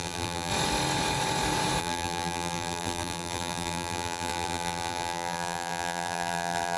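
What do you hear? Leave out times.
CNC wood lathe running and turning a spinning wooden spindle blank, a steady high whine that dips and shifts briefly a few times.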